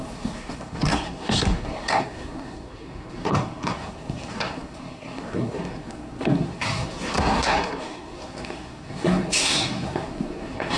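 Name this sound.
footsteps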